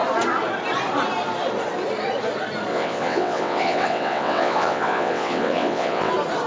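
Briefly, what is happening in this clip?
Classroom chatter: many voices talking over one another at once, steady throughout, with a few faint clicks among them.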